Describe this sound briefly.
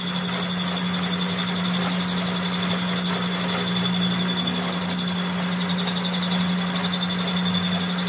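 A workshop machine running with a steady hum and a high whine.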